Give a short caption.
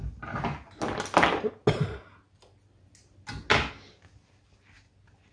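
Hand-handling noises at a sewing machine: a stitched sample of material rustling and scraping as it is pulled and turned, with scissors snipping the threads.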